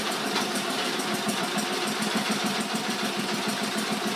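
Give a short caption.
Powerline 6/1 Listeroid single-cylinder diesel engine running steadily. Its generator head, which is not bolted down, is rattling and knocking, while the engine itself is not knocking; the set is still shaking even with both flywheels balanced.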